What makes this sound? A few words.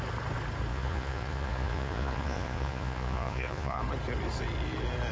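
wind noise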